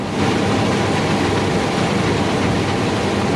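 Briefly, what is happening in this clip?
John Deere S770i combine harvester running while harvesting rice.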